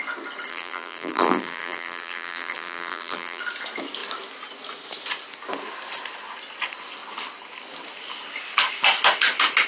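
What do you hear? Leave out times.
Handheld shower sprayer rinsing a small dog in a bathtub: a faint steady spray of water with dripping and scattered taps and splashes.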